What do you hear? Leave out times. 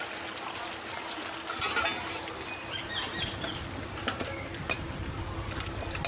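Metal spatula scraping and clinking against a metal cooking pot as thick chicken curry is tipped and scraped out into a serving bowl: scattered scrapes and clinks.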